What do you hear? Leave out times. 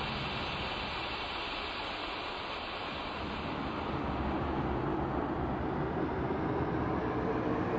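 Triumph Daytona 675's three-cylinder engine running under way, heard from the onboard microphone.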